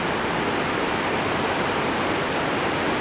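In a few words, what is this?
stream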